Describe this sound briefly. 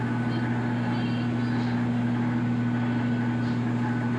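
Steady low hum with a constant rushing noise from a brick bread oven's gas burner running, its flames burning in a line along the back of the oven.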